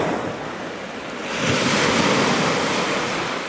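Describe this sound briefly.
Sea waves breaking and washing on the shore.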